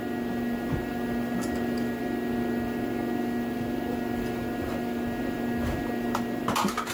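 Tongue-and-groove pliers gripping and working a broken exhaust manifold bolt stub in an aluminium LS cylinder head, with a few sharp metal clicks and clanks near the end, the loudest about six and a half seconds in. A steady hum with several fixed tones runs underneath throughout.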